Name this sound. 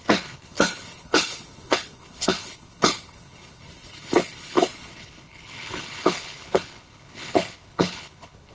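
tool strikes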